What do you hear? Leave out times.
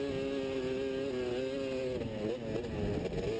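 Racing three-wheeler's engine heard from a camera on its handlebars, revving up and dropping back again and again as the rider accelerates down the straights and backs off for the corners.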